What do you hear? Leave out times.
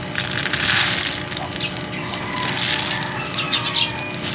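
Dry fish pellets rattling as they are poured from a plastic bottle into its cap, with the bottle's plastic crackling in the hand.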